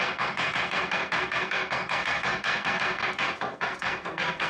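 Kitchen knife chopping cucumber on a wooden chopping board: fast, even strokes at about five a second.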